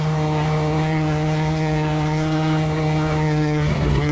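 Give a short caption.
Engine of a radio-controlled aerobatic model plane, recorded from a camera on the airframe, running loud and steady at high throttle.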